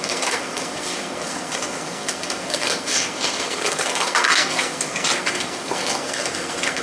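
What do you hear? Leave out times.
Scissors snipping through double-layer coloured cardboard, quiet and irregular.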